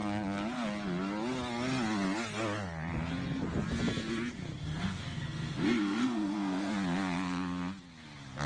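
Motocross dirt bike engine revving hard, its pitch rising and falling over and over with the throttle as the bike is ridden over the jumps. Near the end the engine note drops off briefly, then a fresh rev sweeps up.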